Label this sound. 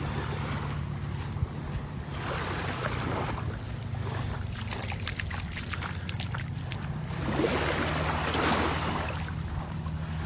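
waves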